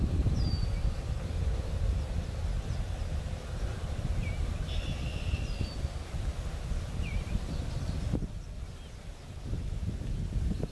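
Wind buffeting the microphone as a steady low rumble, easing for a moment near the end, with a few faint, brief bird chirps over it.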